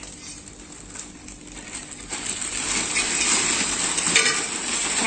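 A plastic bag of small rack pipe connectors being handled: crinkling plastic with hard little parts clinking together. The sound is faint at first and grows louder about halfway through.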